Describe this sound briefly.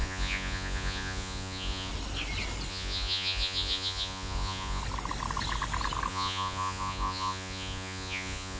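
Frogs and birds in a nature soundscape.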